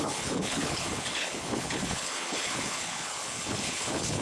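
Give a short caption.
Wind gusting across the microphone over the distant noise of a jet airliner on its landing roll.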